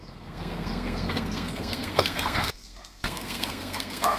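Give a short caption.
Springer spaniels splashing and wading through a shallow stream over the steady trickle of running water, with a few short dog whines.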